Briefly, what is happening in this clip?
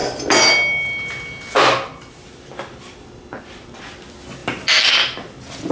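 Loose steel mower-deck parts clanking and knocking as they are handled on the steel deck: a sharp clank early on rings on briefly.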